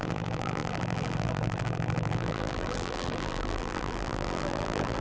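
A steady engine hum with a constant hiss behind it; about two and a half seconds in, the hum drops to a lower drone.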